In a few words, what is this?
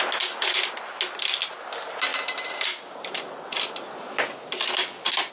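rifle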